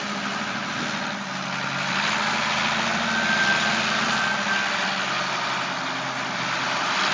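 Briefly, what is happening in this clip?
Ford 8210 tractor's six-cylinder diesel engine pulling a reversible plough.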